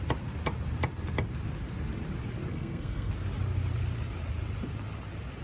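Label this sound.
knocking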